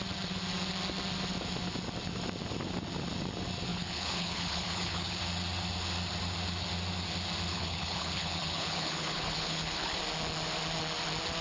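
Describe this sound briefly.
XP2 quadcopter's electric motors and propellers buzzing steadily, heard from the GoPro mounted on the quad. The pitch of the buzz shifts a few times.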